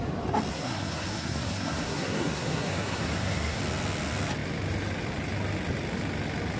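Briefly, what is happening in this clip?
Steady hum and noise of a garment factory floor's industrial sewing machines.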